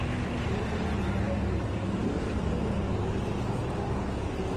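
City street ambience: a steady rumble of road traffic.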